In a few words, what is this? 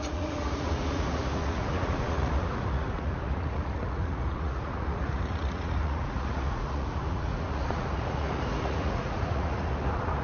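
street traffic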